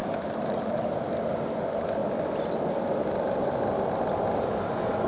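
Steady low rumble of background noise, with a few faint, brief high-pitched ticks.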